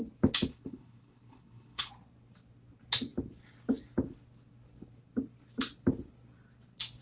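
A person chewing crisp raw salad vegetables: about a dozen short, irregular crunches and clicks, coming in small clusters with pauses between.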